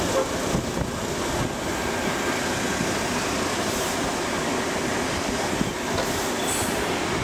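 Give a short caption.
Passenger train cars rolling along the track, heard from beside the moving car: a steady rush of wheel and rail noise mixed with wind, with a few sharp clicks along the way.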